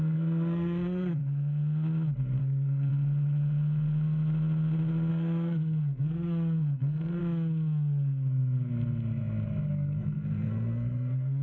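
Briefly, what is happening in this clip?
125cc supermoto pit bike's single-cylinder engine, heard onboard, running hard around a track: its pitch climbs under throttle and falls as it slows for corners, with several brief sharp dips at gear changes or throttle lifts.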